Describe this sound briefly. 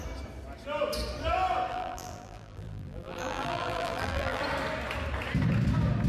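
A basketball bouncing repeatedly on a wooden gym floor during play. Indistinct shouts from players and onlookers ring out through the large hall.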